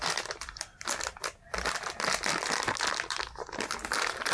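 Plastic being handled: a small plastic bag crinkling, with irregular short clicks and rustles from plastic toy parts.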